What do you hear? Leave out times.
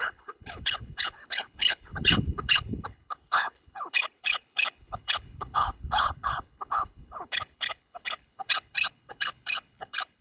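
Chukar partridges calling.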